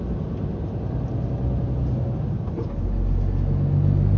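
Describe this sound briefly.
Diesel engine of a loaded timber truck running on the road, its note shifting as it pulls.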